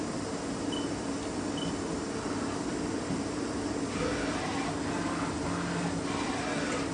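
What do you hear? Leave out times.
Haas ST-10 CNC lathe running empty.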